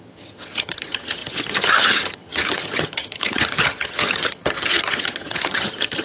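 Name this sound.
snack bag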